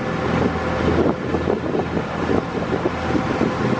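Passenger boat's engine running steadily, with wind buffeting the microphone.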